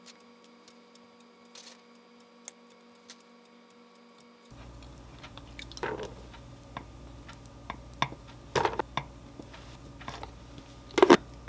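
Light clicks and taps of hands placing blueberries and almonds on yogurt-spread toast, over quiet room tone. A few louder knocks come in the second half, the loudest near the end.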